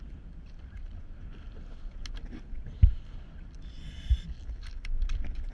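Wind rumbling on the microphone aboard a boat at sea, with scattered clicks and knocks of diving gear being handled. A sharp thump about two and a half seconds in, and a smaller one about a second later.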